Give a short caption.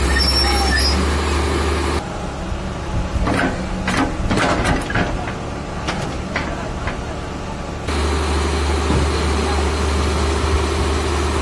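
Hitachi EX200LC crawler excavator's diesel engine running steadily under load as it climbs onto a truck's flat bed.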